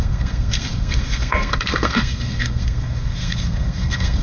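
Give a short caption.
A strip of PVC being handled and wrapped around a steel axle tube: scattered light clicks and rubbing of plastic on metal.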